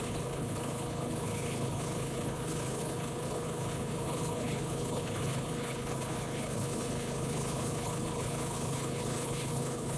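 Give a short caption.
Gas-engine pressure washer running steadily while its spray hisses against a stainless steel washing-machine drum.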